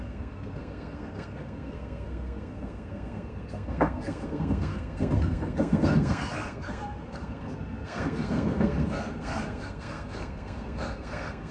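Electric multiple-unit train running, heard from inside the carriage: a steady low rumble of wheels on track that swells louder twice midway, with short clicks of the wheels over rail joints, more frequent near the end.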